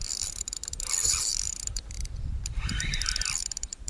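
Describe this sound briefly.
Spinning reel being cranked to bring in a hooked fish.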